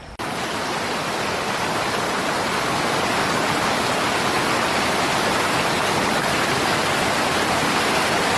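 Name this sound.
waterfall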